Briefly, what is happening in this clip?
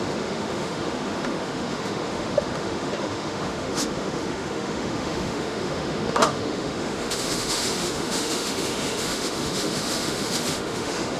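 Steady rush of a rocky mountain stream flowing over stones.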